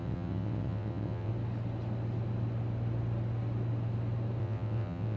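Steady low hum with an even hiss over it: the room's background noise, with no handling sounds standing out.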